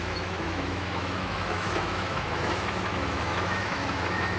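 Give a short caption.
Large diesel engines of heavy crawler earthmoving machines, a Komatsu PC210 excavator and a bulldozer, running steadily.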